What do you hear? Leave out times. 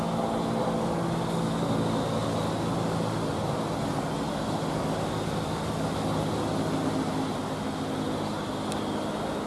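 NJ Transit diesel commuter train pulling away.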